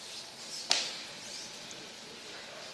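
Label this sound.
curler shouts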